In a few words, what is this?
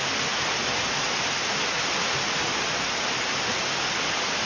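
waterfall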